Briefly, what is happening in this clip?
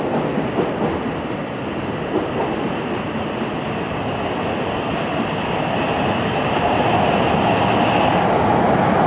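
Shinkansen train pulling into the platform.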